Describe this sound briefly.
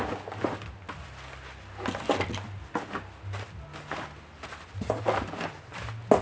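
Plastic packaging rustling and crinkling in short, irregular bursts as bagged items are lifted out of a cardboard box, over a low steady hum.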